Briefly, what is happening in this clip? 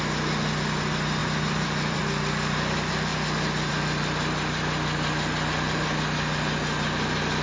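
Wood-Mizer LX150 portable bandsaw mill running steadily, its band blade cutting lengthwise through a board.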